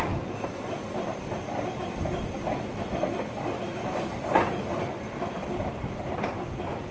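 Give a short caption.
Train running along the line, heard from the driver's cab.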